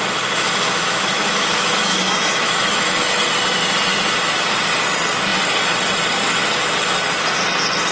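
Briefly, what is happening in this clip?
Clausing metal lathe running under power while its turning tool cuts a steel part, a steady machine whir with cutting noise.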